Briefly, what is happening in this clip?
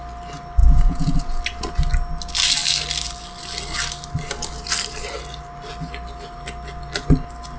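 A person biting into a flaky, crispy pastry egg tart and chewing it.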